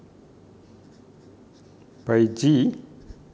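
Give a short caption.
Felt-tip marker writing on paper: a few faint, short strokes over a low steady hum.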